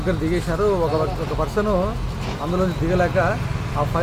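A man speaking in Telugu, over a steady low rumble of road traffic.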